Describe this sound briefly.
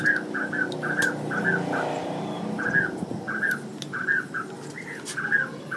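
Scattered sharp clicks from a caulking gun's trigger as sealant is pressed out.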